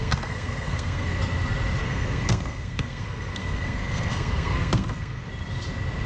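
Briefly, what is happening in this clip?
Cleaver chopping cooked meat on a wooden chopping block: sharp knocks at irregular intervals.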